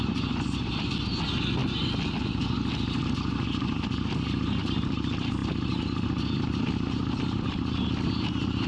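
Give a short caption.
Kawasaki Vulcan 1600's V-twin engine running steadily while cruising at an even speed, with a steady rush of wind and road noise over it.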